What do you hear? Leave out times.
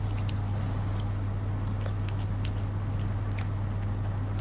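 A cat eating dry bonito flakes from a ceramic bowl: scattered, irregular soft clicks of licking and chewing. A steady low hum runs underneath.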